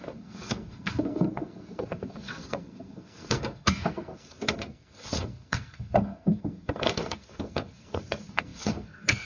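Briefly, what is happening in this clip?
Hockey stick and pucks on a plastic shooting pad on a wooden deck: a string of sharp clacks, scrapes and knocks as drag shots are taken one after another.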